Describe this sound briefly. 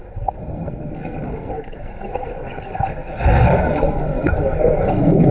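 Muffled underwater sound picked up through a camera housing.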